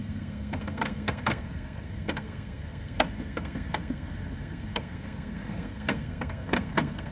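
HP LaserJet M203dn laser printer starting up after being switched on: a steady motor hum with many irregular sharp clicks and knocks. This is the abnormal noise that the repairer puts down to the old toner cartridge.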